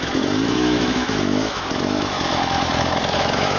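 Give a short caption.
Enduro dirt bike engine running and revving in throttle blips, its pitch rising and falling, as the bike is ridden slowly up onto and along a log.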